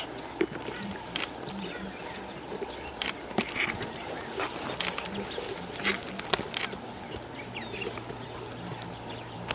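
Male lions feeding on a buffalo carcass: tearing and chewing of meat and hide, with irregular sharp cracks and clicks.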